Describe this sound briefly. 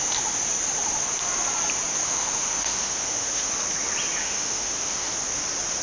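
Steady, shrill drone of an insect chorus running without a break, with a few faint clicks.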